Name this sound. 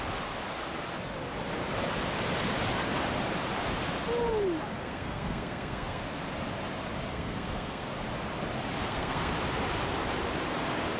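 ocean waves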